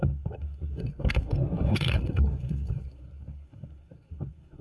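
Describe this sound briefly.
Sounds of a fishing kayak on open water: irregular knocks and bumps on the hull with water noise.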